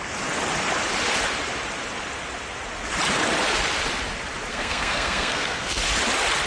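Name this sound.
sea waves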